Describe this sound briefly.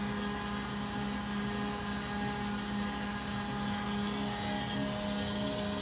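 CNC router spindle running steadily while a small end mill cuts holes in a cast aluminium plate, a whir with several steady tones. The cut runs smoothly at a slow feed.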